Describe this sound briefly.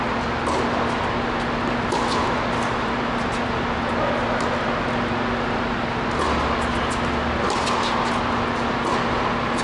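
Tennis balls struck by rackets and bouncing on a hard court during a baseline rally in an indoor tennis hall.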